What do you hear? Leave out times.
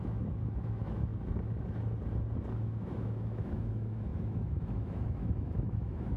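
Twin Allison V-1710 V-12 engines of a Lockheed P-38 Lightning running at a steady speed, a loud unbroken low drone with propeller noise.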